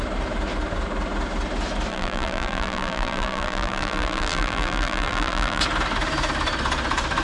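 Telehandler's diesel engine running steadily, with a fast, even throb.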